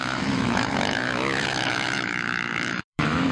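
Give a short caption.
Dirt bike engines revving on a dirt track, pitch rising and falling as the riders open and close the throttle and change gear.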